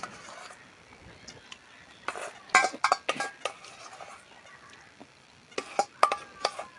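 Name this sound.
spoon and bowl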